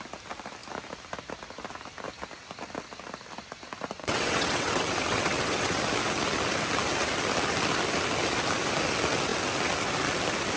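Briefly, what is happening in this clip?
Rain pattering on a surface, a dense irregular patter of drops.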